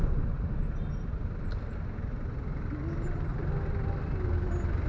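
Steady low rumble of a motorcycle engine and the surrounding stop-and-go traffic. About three seconds in, a held pitched tone sits over it for around two seconds.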